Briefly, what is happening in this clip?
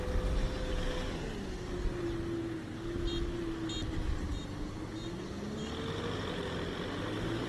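Kubota M6040 tractor's diesel engine running while pulling a trailer loaded with rice sacks, its pitch rising and falling again and again as the load and throttle change. A few short high chirps sound over it.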